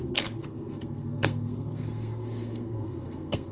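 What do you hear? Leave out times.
Tarot cards being gathered off a wooden desk and handled as a deck, giving scattered sharp taps and clicks of card against card and tabletop.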